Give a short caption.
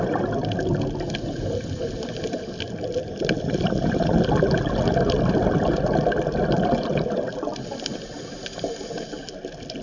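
A scuba diver's exhaled bubbles rumbling and gurgling from the regulator, heard underwater.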